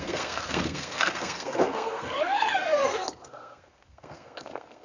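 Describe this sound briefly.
Padded board bag being pulled out of a tall cardboard box and set on the floor: irregular rustling, scraping and knocks against the cardboard.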